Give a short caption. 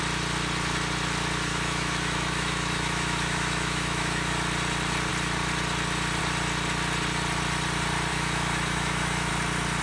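Small gasoline engine of a pressure washer running steadily at constant speed under load.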